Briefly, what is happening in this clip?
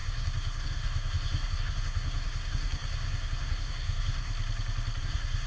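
ATV engine idling steadily with a low, even drone.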